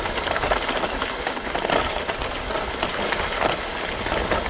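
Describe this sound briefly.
Wind buffeting the microphone over mountain bike tyres crunching and rattling across loose stony gravel.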